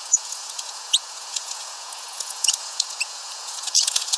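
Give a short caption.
European goldfinches and greenfinches feeding at a hanging mesh bag of peanuts.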